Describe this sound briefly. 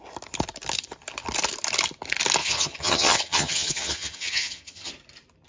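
Hands unwrapping a Topps Update Series baseball card box.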